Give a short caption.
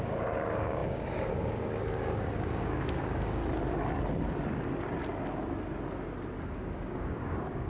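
Engine noise.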